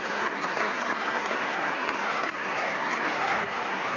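Parliamentary audience applauding steadily, many people clapping at once.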